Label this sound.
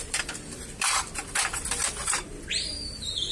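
dishes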